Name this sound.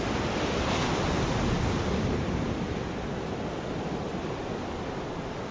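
ocean waves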